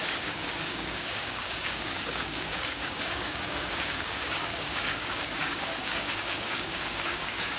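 Running water: a steady, even rushing hiss.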